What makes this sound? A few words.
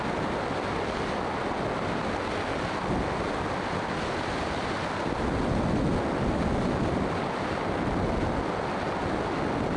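wind noise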